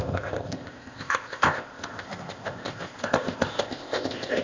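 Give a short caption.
Skateboard wheels rolling over concrete with a steady rumble, broken by sharp clacks and knocks as the board is popped and landed.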